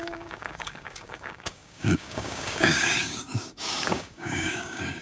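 A man's short low grunts and breathy sighs, a second or two apart, as he rummages.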